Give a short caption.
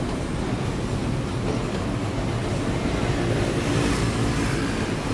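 Taiwan Railways local electric multiple-unit train arriving at the station, its wheels rumbling along the track.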